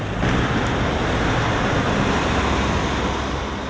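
Street traffic: a vehicle driving past, its engine and tyre noise swelling about half a second in and easing off near the end.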